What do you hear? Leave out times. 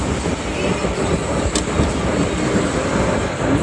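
Steady low rumble of a car driving, heard from inside the car: tyre and engine noise.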